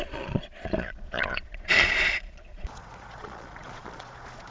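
Water gurgling and knocking as heard by an underwater camera in a shallow stream, irregular and muffled, with a louder rushing burst about two seconds in. At about three seconds it gives way to quieter open-air stream background with a low steady hum.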